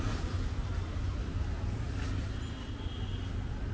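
Street traffic: motor vehicles running and passing, with a steady low rumble.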